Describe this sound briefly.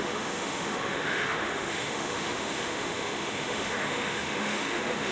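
Pressure washer running steadily: the pump hums while the water jet sprays against the car's lower bodywork and the gravel.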